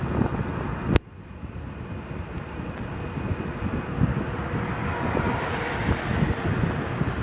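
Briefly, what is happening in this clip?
Wind buffeting the microphone over road rumble while riding along a highway.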